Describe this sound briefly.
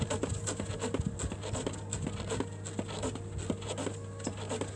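Trainer-shod feet tapping and scuffing on the ground in quick, irregular strikes as a person does mountain climbers, over a steady low hum.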